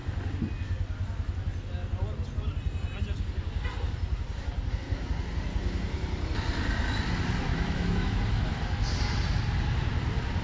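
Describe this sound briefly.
A motor vehicle engine idling close by, a steady, pulsing low rumble.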